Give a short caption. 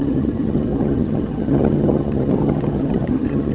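Electric mountain bike's motor whining at about a quarter power with moderate pedalling, its pitch wavering up and down with speed, over a heavy rumble from the trail and wind on the microphone.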